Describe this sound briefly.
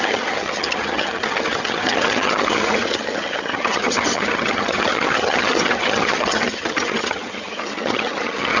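Pivot Switchblade mountain bike on plus tyres rolling over a rocky dirt trail: a steady rush of tyre noise on dirt and stone, with scattered sharp clicks and knocks from the bike.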